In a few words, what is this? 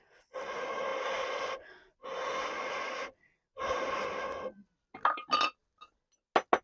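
blowpipe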